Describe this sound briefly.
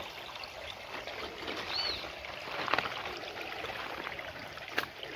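Small rocky creek trickling steadily over stones into a pool.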